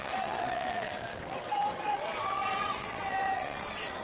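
Several voices shouting at once, long drawn-out calls overlapping one another, as from players or fans calling out at a baseball game.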